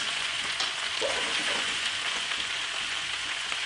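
Cabbage and mixed vegetables sizzling steadily in hot olive oil in a frying pan, a stir-fry under way.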